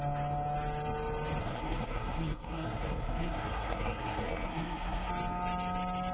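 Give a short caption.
Porsche 968's 3.0-litre four-cylinder engine at track pace, heard from inside the cabin: its pitch climbs under acceleration and falls back several times as the driver lifts off or changes gear, over steady wind and road noise.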